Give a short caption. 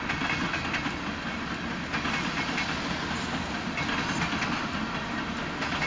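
Freight train crossing a trestle bridge.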